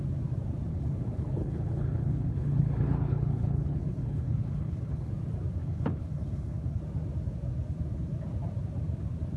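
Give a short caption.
Steady low background rumble.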